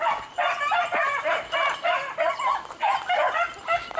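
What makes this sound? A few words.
beagle pack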